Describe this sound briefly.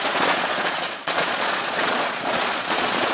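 Firecrackers going off on the ground in a dense, unbroken run of rapid cracking bangs.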